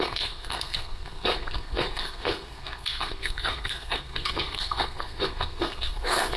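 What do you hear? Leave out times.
Close-miked chewing and crunching of food, many small crisp bites and crackles in quick succession, as slices of sour-spicy pickled ginger are bitten and chewed.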